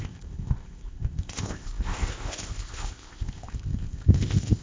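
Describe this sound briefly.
Wind buffeting the microphone on an open-sea outrigger fishing boat in uneven gusts.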